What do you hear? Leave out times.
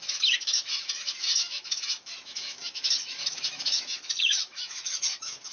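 A flock of budgerigars chattering and warbling nonstop, a dense stream of short high chirps.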